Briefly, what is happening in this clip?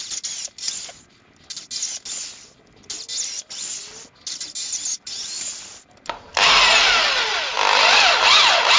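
Corded electric drill boring deep into the edge of a hardwood slab. It runs in several long stretches.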